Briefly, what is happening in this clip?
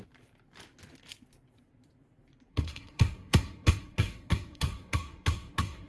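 New ginger in a plastic bag being pounded with a wooden rolling pin on a wooden cutting board.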